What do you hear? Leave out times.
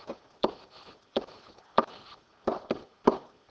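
Pen writing on a board: irregular soft taps and short scratches as the tip touches down and moves, about a dozen strokes.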